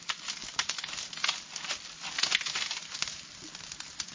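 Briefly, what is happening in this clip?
Open fire of dry palm fronds crackling, with irregular sharp snaps and dry crinkling rustles.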